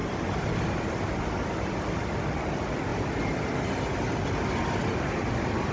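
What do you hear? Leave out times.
Steady rush of wind and breaking surf, with gusts buffeting the microphone.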